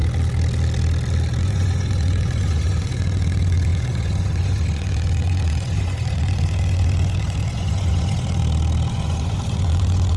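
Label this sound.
tractor engine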